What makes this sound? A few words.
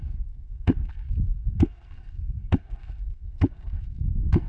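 catfish kwok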